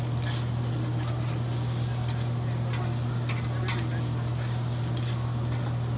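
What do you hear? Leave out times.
Metal spatulas scraping and tapping on a steel teppanyaki griddle as a hibachi chef stir-fries vegetables that sizzle, in a string of sharp scrapes and clicks. A steady low hum runs underneath and is the loudest thing.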